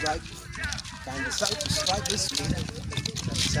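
Swishes of a wooden nunchaku swung through the air during striking practice, under a man's low, indistinct voice.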